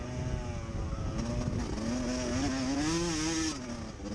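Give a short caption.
Dirt bike engine revving up and down over and over as the rider accelerates, shifts and backs off around the track, heard close up on board.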